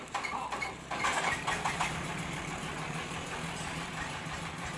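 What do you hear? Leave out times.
Diesel engine of a mobile rice-mill vehicle being hand-cranked.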